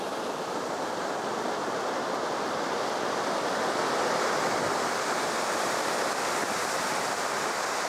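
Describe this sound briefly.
Three ground fountain fireworks (volcanoes) burning together, spraying sparks with a loud, steady hiss like rushing water.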